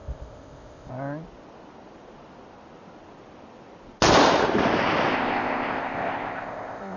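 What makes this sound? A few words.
rifle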